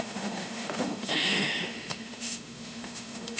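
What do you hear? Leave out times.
Pokémon trading cards being handled and sorted by hand.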